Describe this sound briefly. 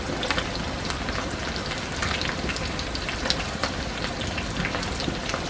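Food sizzling in hot oil in a pan over an open wood fire, a steady sizzle with occasional sharp pops.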